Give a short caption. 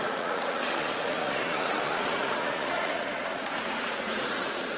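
Table tennis ball clicking in sharp, separate ticks off bats and the table, over a steady babble of many voices in the hall.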